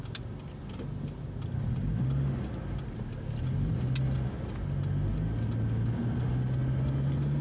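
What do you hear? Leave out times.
Car engine pulling away and picking up speed.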